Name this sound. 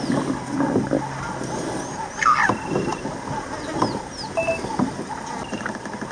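nature ambience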